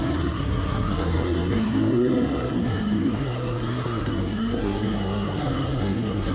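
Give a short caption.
KTM 350 XC-F dirt bike's single-cylinder four-stroke engine running under load while ridden, the revs rising and falling with the throttle and gear changes, heard close from the handlebars.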